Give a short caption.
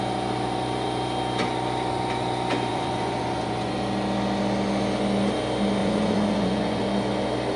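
Mimaki UJF-3042HG UV LED flatbed printer running with a steady low hum.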